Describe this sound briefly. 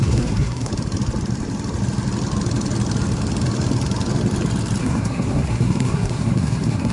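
Small go-kart petrol engines running steadily on the track.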